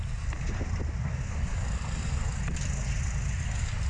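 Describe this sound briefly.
Wind buffeting the microphone of a camera mounted on a slingshot ride's capsule as it swings through the air: a steady, heavy low rumble.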